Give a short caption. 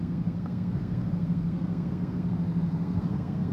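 Open-air ambience under a steady low hum.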